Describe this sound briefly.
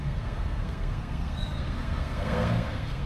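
Busy city-street traffic: a steady rumble of passing vehicles.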